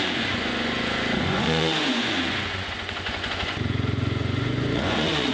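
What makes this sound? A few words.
motorcycle engine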